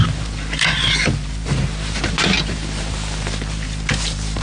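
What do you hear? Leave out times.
Wooden clothes hangers with metal hooks clacking and scraping on a wardrobe rail as they are pulled off one after another with their clothes, mixed with fabric rustling.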